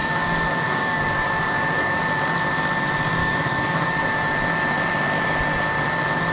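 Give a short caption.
Angle grinder running with a DVD mounted on its spindle as a knife hone, a knife edge held to the spinning disc: a loud steady whine.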